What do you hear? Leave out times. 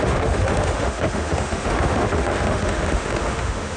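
Wind buffeting a phone microphone held out of a moving truck's window at highway speed, crackling constantly over road and engine noise.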